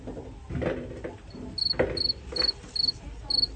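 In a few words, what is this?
cricket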